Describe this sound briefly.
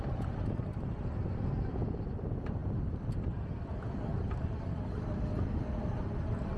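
Steady low noise of wind buffeting the microphone on a moving bicycle, mixed with passing city traffic.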